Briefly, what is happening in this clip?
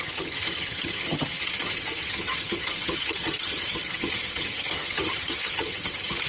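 Sliced onions sizzling and crackling in hot oil in a nonstick frying pan while a wooden spatula stirs and scrapes them.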